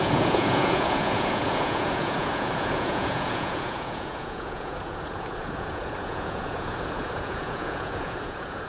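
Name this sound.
ocean waves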